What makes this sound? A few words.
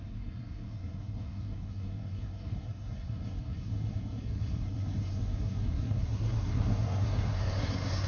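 train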